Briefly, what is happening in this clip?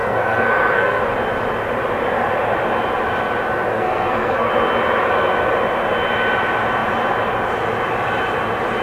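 Boeing 777F's GE90 turbofan engines running steadily as it taxis onto the runway, a constant high whine over a broad jet rumble.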